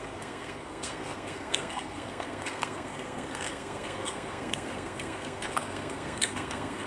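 Light, scattered clicks and ticks of a metal fork against a stainless steel bowl of rice noodles and vegetables, with quiet chewing, over a steady background hiss.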